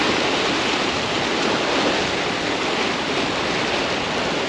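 Surf breaking and washing over the rocks of a jetty: a steady rush of water with no sudden events.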